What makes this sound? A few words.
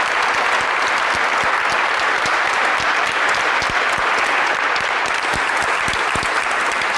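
crowd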